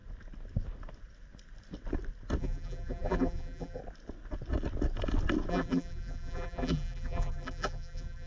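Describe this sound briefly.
Underwater recording of water gurgling and sloshing around the camera, with many sharp clicks and knocks while a speared fish is worked on the spear shaft.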